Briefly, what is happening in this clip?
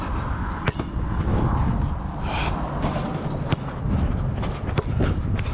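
Wind buffeting the microphone in a steady low rumble, with a rubber basketball (Voit Super Dunk) bouncing on the hard court surface in a series of sharp slaps and knocks.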